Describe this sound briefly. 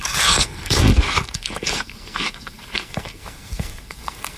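A person eating melon greedily: crunching bites into the fruit and chewing.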